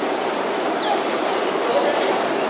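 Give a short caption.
Outdoor ambience.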